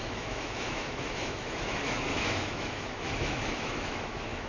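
A New York City subway car running on the rails, heard from inside the car: a steady rumble and rail clatter that grows louder and harsher for a stretch in the middle.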